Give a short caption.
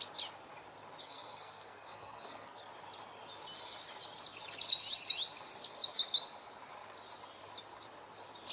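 Goldcrest singing: very high, thin notes repeated in quick phrases, some ending in a fast tumbling run.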